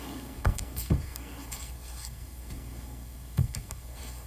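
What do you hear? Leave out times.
Buttons of a handheld calculator being pressed: about fifteen sharp, irregular clicks, some in quick runs of two to four, as a division is keyed in.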